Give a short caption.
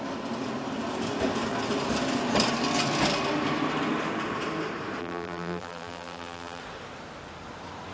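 Historic tramcar running on metre-gauge track.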